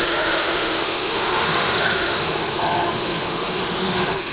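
X650 quadcopter's brushless motors and propellers in flight, giving a steady high-pitched whine over a buzzing rush of air.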